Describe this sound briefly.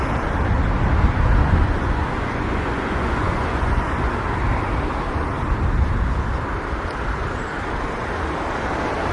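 City street traffic.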